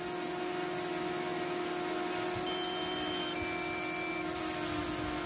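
Propellers of a small DJI Mini-series quadcopter drone whining at a steady pitch with a hiss of rushing air as it lifts off the sand and hovers low.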